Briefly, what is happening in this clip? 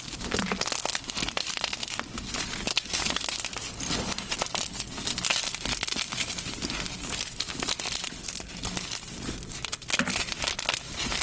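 Glitter-coated blocks of gym chalk crushed by hand: a dense, continuous crunching and crumbling made of many small cracks.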